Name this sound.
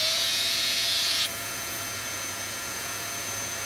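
vacuum motor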